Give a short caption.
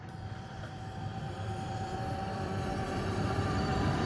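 Locomotive-hauled passenger train passing close by.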